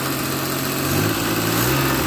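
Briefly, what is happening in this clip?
Freshly rebuilt Geo Metro engine idling steadily.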